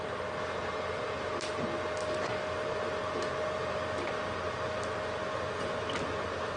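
Steady hum and thin whine of a small 450-watt MultiPro inverter welding machine running, with a scattering of sharp irregular ticks as the TIG torch's tungsten is touched and scratched on the steel to strike the arc in manual argon welding.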